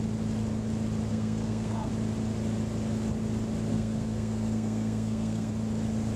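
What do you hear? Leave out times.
Ski boat engine running steadily at speed, with a constant hiss of spray and wind.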